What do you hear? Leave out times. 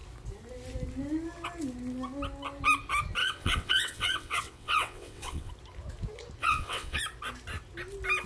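A litter of newborn puppies crying and whining almost without pause, thin wavering cries that rise and fall and overlap, a few louder ones standing out, with scattered small clicks and rustles; the crying of hungry newborns.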